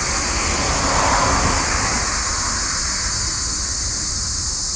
Cicadas cry, Bird calls, traffic sound
Sony PCM D50
4 July 2012, 10:31